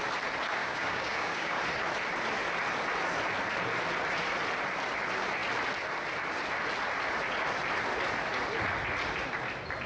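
Spectators clapping in sustained applause, steady and thick, dying away near the end.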